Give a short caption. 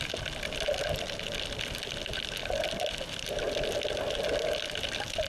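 Water heard underwater through a GoPro: muffled sloshing and swells of water movement, with a constant fine crackle of clicks.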